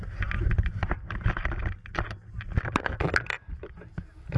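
Clattering knocks and scrapes from the camera being handled close to the microphone, many sharp clicks in quick succession, over a steady low rumble.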